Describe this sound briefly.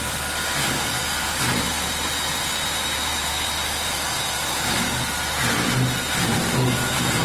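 A steady machine drone, like an engine running.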